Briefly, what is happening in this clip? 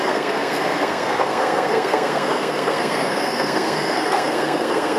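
An articulated low-floor electric tram running past slowly on street track: a steady rolling noise of wheels on rail, with a faint high whine.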